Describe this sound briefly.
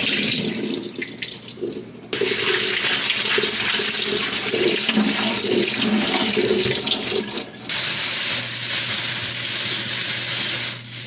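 Steady rain pouring down.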